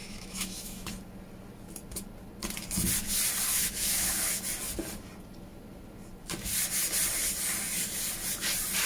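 Paper being rubbed and smoothed by hand on a card board, in two stretches of soft scraping with a few light taps.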